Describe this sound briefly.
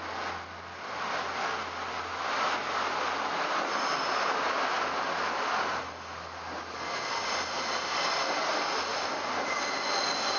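Irish Rail Commuter diesel multiple unit rolling past along the platform with a steady rumble. Its wheels squeal now and then in thin high tones.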